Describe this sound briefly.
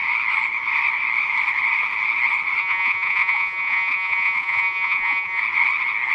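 A dense chorus of many frogs croaking at once, forming a continuous pulsing din with no breaks.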